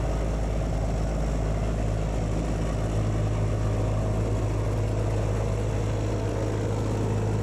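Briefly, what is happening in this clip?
Boat engines running steadily close by: the deep, even drone of a steel cargo barge's diesel engine.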